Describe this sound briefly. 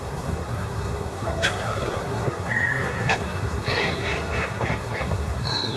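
Waterfowl calling: scattered short calls.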